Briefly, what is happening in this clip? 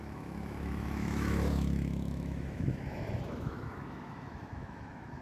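A car drives past and fades away.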